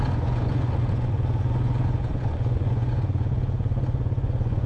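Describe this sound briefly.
Honda Recon 250 ATV's single-cylinder four-stroke engine running steadily along a rough dirt trail.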